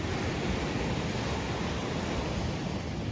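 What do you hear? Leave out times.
Small ocean waves breaking and their foam washing up a sandy beach.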